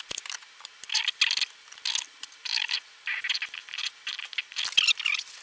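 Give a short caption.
Irregular sharp clicks, snaps and short scrapes of parts being worked loose and pulled off an ATX power supply's circuit board, with the board handled between them.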